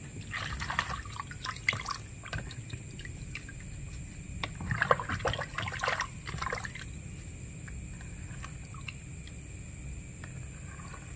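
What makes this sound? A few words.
water splashing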